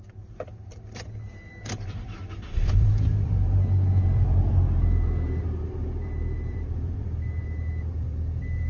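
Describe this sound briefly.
2018 Toyota Tacoma's V6 engine started from cold: a few clicks.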